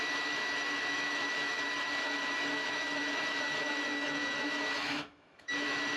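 18-volt cordless drill running steadily with a whine as its twist bit bores through a fibreglass-laminated EPS foam board. It stops about five seconds in, then runs again half a second later.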